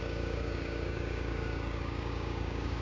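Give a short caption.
Off-road lawn tractor engine running steadily while the tractor is driven along.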